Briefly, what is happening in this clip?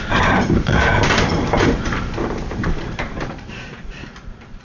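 A person blowing out birthday candles.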